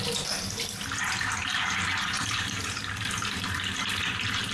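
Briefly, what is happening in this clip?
Water pouring from a tilted steel vessel into a stainless-steel sink.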